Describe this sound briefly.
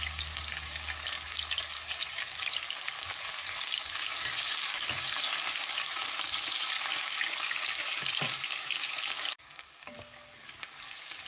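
Chopped red onions sizzling in hot palm and vegetable oil in an enamelled cast-iron pot, stirred with a wooden spoon: a dense crackling sizzle.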